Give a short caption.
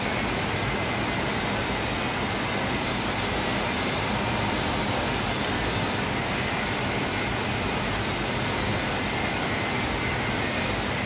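Steady rain falling on banana plants: an even, unbroken hiss.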